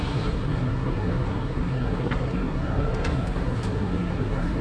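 Jeep Gladiator's engine idling steadily, with a few faint clicks about two to four seconds in.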